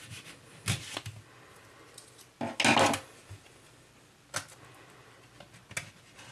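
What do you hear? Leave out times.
Scissors snipping and cellophane shrink wrap being cut and peeled off a vinyl LP jacket: scattered clicks and crinkles.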